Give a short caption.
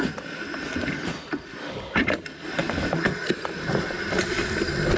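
Fat bike ridden fast down a dirt forest singletrack. The tyres rumble over dirt and roots, and the bike rattles and knocks over bumps.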